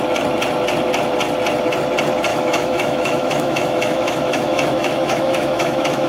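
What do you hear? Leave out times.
Brother XM2701 electric sewing machine running at a steady speed while sewing a seam through fabric: an even motor hum with rapid, regular ticking from the needle and feed mechanism.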